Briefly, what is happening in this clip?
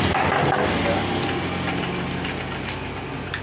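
Metal lathe: a few metallic clinks as the chuck is handled.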